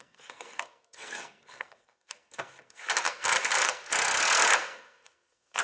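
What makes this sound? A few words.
power drill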